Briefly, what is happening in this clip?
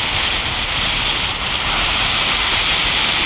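Wind rushing over the microphone of a camera mounted on the outside of a car moving at road speed, with steady tire and road rumble underneath.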